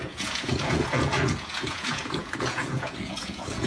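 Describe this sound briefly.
A puppy eating dry kibble from a steel bowl: wet chomping and crunching in a quick, uneven rhythm, with kibble clicking against the metal.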